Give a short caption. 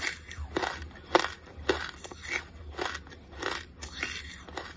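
Close-miked biting and chewing of lumps of charcoal.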